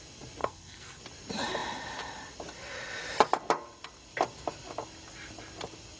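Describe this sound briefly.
Irregular metallic clicks and clinks of a quarter-inch drive ratchet and 13 mm deep socket working on the nut behind a starter motor as the nut is loosened.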